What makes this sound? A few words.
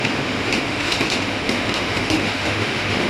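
model train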